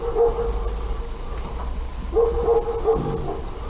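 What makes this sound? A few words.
dog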